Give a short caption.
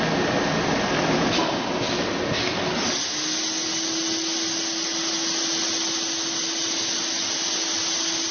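Machinery of a single-wall corrugated plastic pipe extrusion line running: a steady mechanical hum with one constant tone and hiss.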